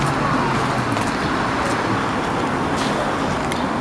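Street background noise: a steady rush of traffic, with a few faint clicks and a low hum that fades out about a second in.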